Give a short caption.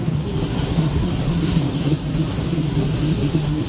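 Steady cabin noise of a Boeing 757 on descent, heard inside the cabin beside the wing engine: a constant low drone from the jet engine with the hiss of rushing air.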